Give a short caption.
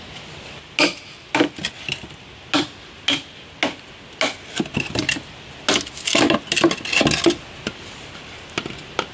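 Large knife chopping into a dry bamboo section resting on a rock.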